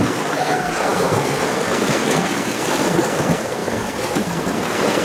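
Water swishing and splashing as elephants wade through a shallow river.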